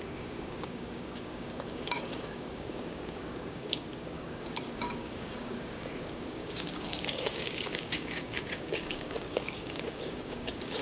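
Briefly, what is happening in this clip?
Close-miked biting and chewing of crispy fried chicken dipped in sauce.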